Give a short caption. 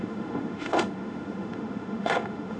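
A few sharp plastic clicks and small rattles.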